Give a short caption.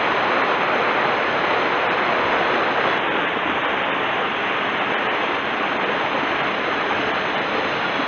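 Steady rush of a rocky mountain stream, water running over stones and small cascades.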